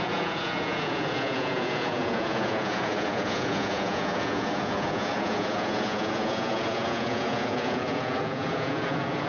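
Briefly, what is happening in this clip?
Twin-engine jet airliner passing low overhead: a loud, steady engine roar with a slowly sweeping, phasing tone as the plane goes over and away.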